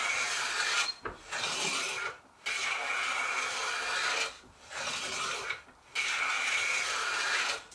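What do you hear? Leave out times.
Long hand plane shaving the edge of a wooden board.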